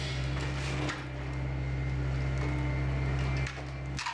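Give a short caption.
KATO hydraulic excavator's diesel engine running with a steady low hum while its demolition attachment crunches and splinters the wooden structure of a building, with a dense crackle of breaking wood and a few sharper cracks.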